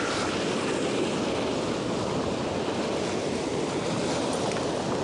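Ocean surf washing and breaking against a rock shelf: a steady rushing wash of sea water over the rocks.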